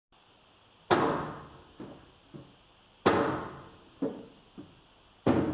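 A foot kicking an escalator's skirt panel: three loud bangs about two seconds apart, each followed by lighter knocks, over a steady hum. The skirt-panel safety switch is programmed not to respond to kicking, so the escalator does not stop.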